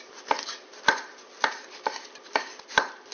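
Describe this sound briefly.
Wide-bladed kitchen knife cutting eggplant on a wooden cutting board: irregular knocks of the blade on the board, with scraping and handling in between.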